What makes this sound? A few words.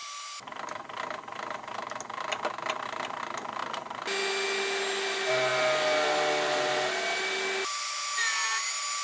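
router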